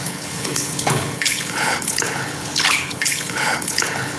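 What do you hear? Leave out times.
Disinfectant bath water splashing and dripping in short, irregular splashes as a newly hatched Nile crocodile is dipped and handled in it.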